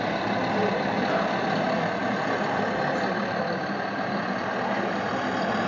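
Steady engine sound of a scale RC tipper truck climbing under load, over a constant din of hall noise.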